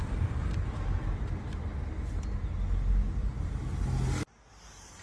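A car driving, heard from inside the cabin: a steady low rumble of engine and road noise. It cuts off abruptly about four seconds in, giving way to a much quieter room sound.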